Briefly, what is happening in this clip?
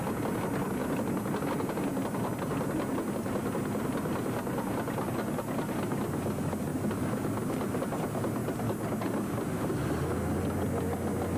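Heavy engine of a lifeboat launching tractor running steadily.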